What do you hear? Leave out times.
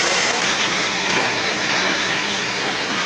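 Wood-processing machinery running, with a steady low hum under a dense mechanical rattle, growing gradually quieter.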